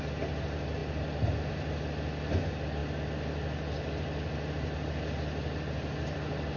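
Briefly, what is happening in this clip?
Freightliner SD garbage truck with a McNeilus rear-loader body, its diesel engine idling steadily, with a few sharp knocks and clatters from trash being handled.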